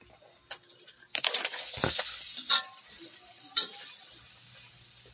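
Pork pieces sizzling in a large wok as they are stirred, with knocks and scrapes of the spoon against the pan. The sizzle jumps up about one and a half seconds in and then slowly dies down.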